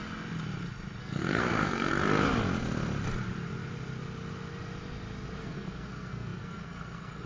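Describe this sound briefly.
Small motorcycle's engine running while under way, its revs rising and falling.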